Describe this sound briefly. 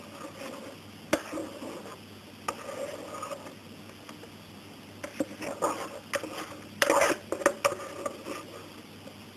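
A spatula scraping thick, airy egg-cake batter out of a stainless steel mixer bowl and into a square metal cake pan, with irregular clinks and knocks of utensil and bowl against metal.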